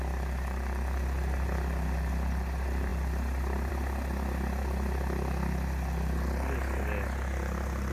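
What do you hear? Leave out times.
Piper Cherokee 180's four-cylinder Lycoming engine and propeller idling steadily on the ground, a continuous low drone with no change in speed.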